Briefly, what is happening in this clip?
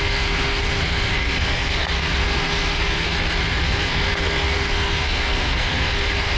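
Steady flight-deck noise of an Airbus A340-300 taxiing slowly: an even rush of cockpit ventilation over a low rumble, with a constant faint hum.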